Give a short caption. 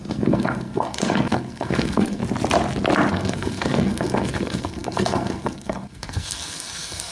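Hands squeezing and crushing soaked soap pieces in foamy water, giving an irregular string of short wet squishing sounds and soft knocks.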